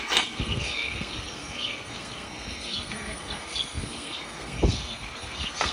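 Outdoor background noise with birds chirping, a few light handling clicks and one dull thump about four and a half seconds in.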